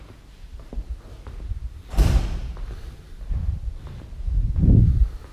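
A sharp bang about two seconds in that rings briefly, then duller low thumps, the loudest near the end, over faint scattered clicks.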